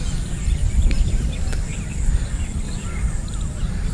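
Wind buffeting the microphone as a steady, uneven rumble, with faint bird chirps over it.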